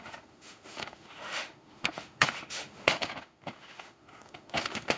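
Irregular knocks and scuffs, about a dozen spread unevenly: footsteps and handling noise as a handheld camera is carried across a shop floor.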